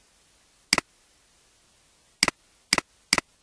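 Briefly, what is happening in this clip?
Computer mouse button clicks, eight sharp identical clicks at uneven spacing, each a quick double tick of press and release.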